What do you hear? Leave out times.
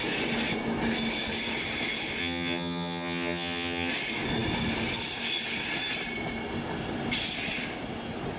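Avanti West Coast Class 390 Pendolino electric train passing with a steady rumble of wheels on rail and a steady low hum. Its wheels squeal high-pitched on the rails.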